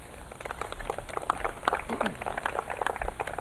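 Audience applauding: a patter of many hands clapping that builds a little after the start and carries on steadily.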